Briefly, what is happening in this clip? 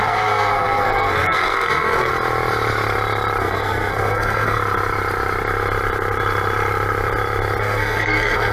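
Motorized bicycle's small engine running under way.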